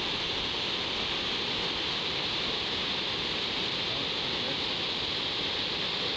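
Loud, steady rush of whitewater in Lava Falls, a big rapid on the Colorado River, unbroken and even throughout.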